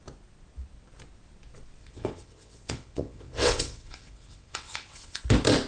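Craft handling sounds on a cutting mat: a few light clicks, then scraping and rubbing as a rotary cutter and an acrylic quilting ruler are worked along the trimmed pouch and lifted away. The last rub, near the end, is the loudest.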